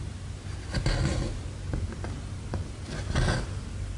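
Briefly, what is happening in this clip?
Cross-stitch needle and cotton thread going through 14-count Aida cloth.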